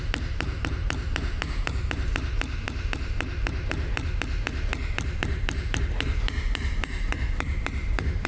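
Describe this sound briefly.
Carving chisel clearing waste wood from a woodblock: a few scattered knocks.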